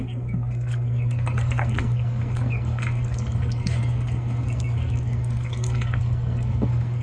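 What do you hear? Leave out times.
Ducklings drinking and dabbling at a plastic waterer, with small splashes, drips and bill clicks in the water.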